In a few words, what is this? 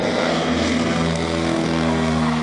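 light aircraft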